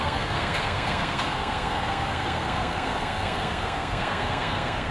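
Steady industrial noise of a truck assembly line: a constant machinery and conveyor din with a few faint clicks about a second in.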